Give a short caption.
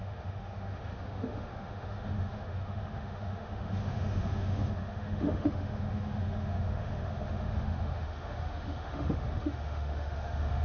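Heavy diesel earthmoving machinery running with a steady low engine hum.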